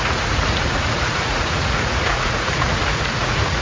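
Steady rain falling on banana leaves and garden foliage, an even patter with no single drops standing out.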